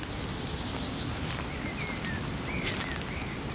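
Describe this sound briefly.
Hiking shoes stepping slowly down into a flower bed of pansies on soft soil, giving a few soft crunches and sharp clicks as the foot lands.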